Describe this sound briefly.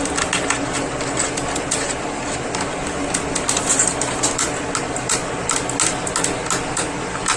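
Scattered light clicks and taps from a plastic-bodied soldering gun being turned over in the hand.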